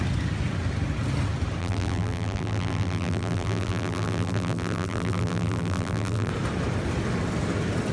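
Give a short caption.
A procession of classic motorcycles and motor scooters riding slowly past at low revs, many engines running together, steady and loud.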